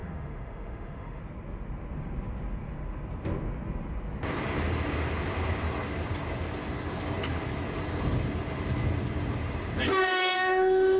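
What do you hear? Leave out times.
TEMU2000 Puyuma tilting train's horn giving warning blasts at a monkey crossing the track.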